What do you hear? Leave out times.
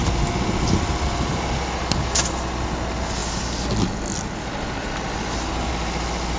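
Car driving slowly through deep snow: a steady low engine rumble with faint steady tones, broken by a few sharp knocks.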